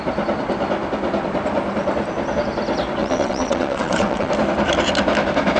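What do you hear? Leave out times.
Distant NZR Ka class 4-8-4 steam locomotive working as it approaches.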